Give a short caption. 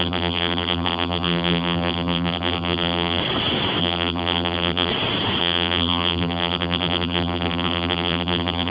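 Military truck's engine working under load as it fords a fast river, with the rush of water throughout.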